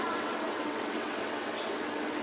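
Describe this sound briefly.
Indistinct background chatter.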